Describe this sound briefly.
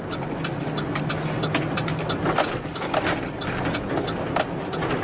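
Chevrolet 2500 HD pickup's 6.0 Vortec V8 running at low speed, heard from inside the cab as the truck turns slowly, with scattered sharp clicks and rattles over the steady engine hum.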